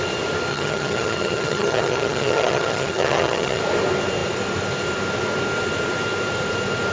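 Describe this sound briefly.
Ice vending machine running with a steady mechanical hum and a constant high whine.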